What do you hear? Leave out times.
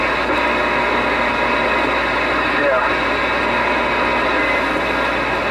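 A Galaxy DX2547 CB base station receiver plays steady hiss and static through its speaker as it is tuned across the channels in sideband mode.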